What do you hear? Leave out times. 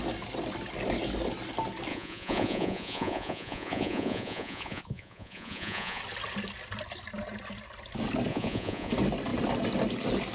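Tap water running into a stainless steel bowl of raw chestnuts in a kitchen sink, a steady rush of water.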